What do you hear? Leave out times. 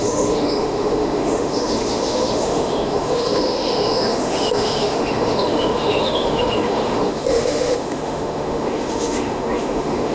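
Small songbirds singing in the background.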